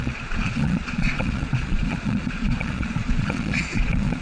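Wind buffeting the camera microphone over the wash of surf on a beach, with a few short splashes in shallow water about a second in and again near the end.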